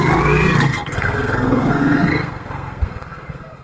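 Single-cylinder motorcycle engine running as the bike pulls away, its exhaust beat fading into the distance after about two and a half seconds.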